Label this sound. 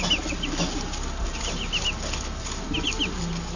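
duckling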